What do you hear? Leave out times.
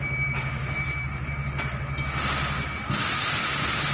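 A truck engine idling with a steady low drone while a reversing alarm beeps over and over.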